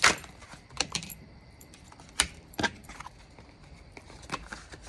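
Tarot cards being handled and drawn from the deck: a string of irregular sharp snaps and taps, card against card.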